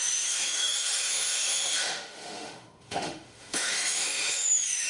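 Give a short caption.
Circular saw running and cutting shallow, set-depth kerfs across vinyl siding, with a steady high-pitched motor whine. It makes two cuts.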